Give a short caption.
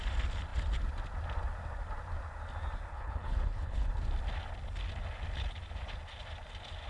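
Wind buffeting the camera's microphone: a loud, uneven rumble with a rushing hiss over it.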